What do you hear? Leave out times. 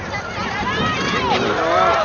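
Several voices shouting and calling across a youth soccer field, overlapping and rising and falling in pitch, with no clear words.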